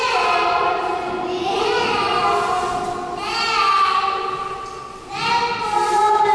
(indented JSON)
{
  "title": "Galerie Futura, Holeckova ulice",
  "date": "2011-12-18 17:48:00",
  "description": "Inside the Futura a gallery for conemporary arts with my dougter, singing, make a photo and lets leave.",
  "latitude": "50.07",
  "longitude": "14.39",
  "altitude": "226",
  "timezone": "Europe/Prague"
}